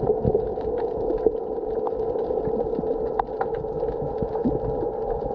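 Underwater ambience picked up by a camera in its waterproof housing: a steady muffled hum with scattered small clicks and crackles throughout.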